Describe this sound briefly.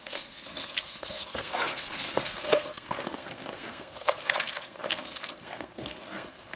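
A horse eating feed from a bowl: faint, irregular crunching and rustling as its muzzle works through the feed and hay.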